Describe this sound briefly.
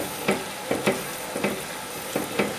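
Honey-sugar syrup simmering in a saucepan with a steady bubbling hiss.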